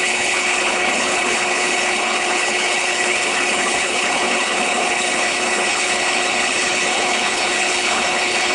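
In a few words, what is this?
welding arc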